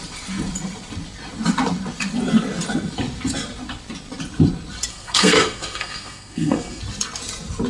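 Scattered knocks, clinks and rustling of people moving about, with a faint murmur of voices underneath; the loudest knocks come a little before halfway and just after.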